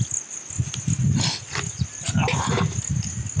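Wind buffeting the microphone outdoors: an irregular low rumble that swells and drops, with a short hissier gust in the middle and a sharp click just before the end.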